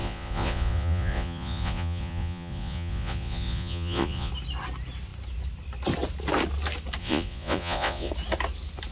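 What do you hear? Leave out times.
Footsteps knocking on a split-bamboo slat floor.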